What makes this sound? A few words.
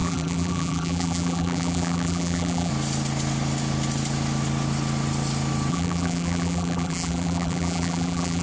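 engine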